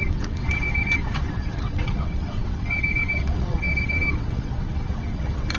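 Steady low outdoor rumble, with a short, high, stuttering chirp that comes in pairs about every three seconds.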